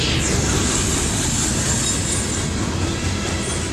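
Loaded Norfolk Southern coal hopper cars of a freight train rolling past, a loud, steady rumble and clatter of steel wheels on rail, with a thin high wheel squeal that fades out early.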